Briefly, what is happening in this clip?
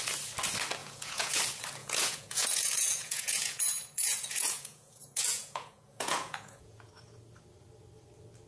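Hands handling scooter parts and tools: a string of sharp clicks, clinks and knocks of metal and plastic parts.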